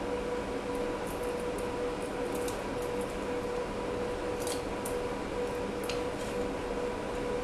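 ABS raft being peeled off a 3D print by hand: a scatter of small crackles and snaps as the plastic parts separate, over a steady fan hum. The print was extruded about 20 degrees cooler, which lets the raft come away by hand.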